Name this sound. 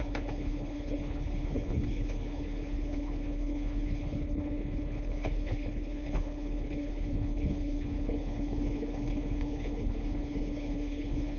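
boat machinery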